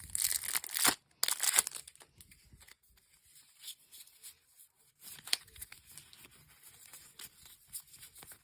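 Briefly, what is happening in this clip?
Card decks and plastic wrapping being handled.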